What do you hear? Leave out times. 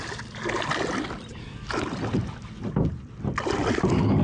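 Irregular splashing and knocking as a hooked fish is netted into a plastic kayak: water splashing at the net, and rod, net and gear bumping the hull in scattered bursts.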